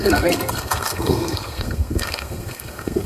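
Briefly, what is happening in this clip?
River stones knocking and clicking together in a shallow stony riverbed while they are handled in the water, with sharp irregular clicks over low sloshing and rumble.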